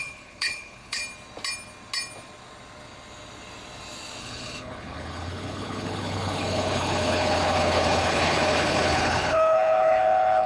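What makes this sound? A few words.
level crossing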